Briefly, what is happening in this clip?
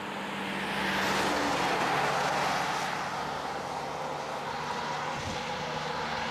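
A road vehicle approaching and passing close by on the highway.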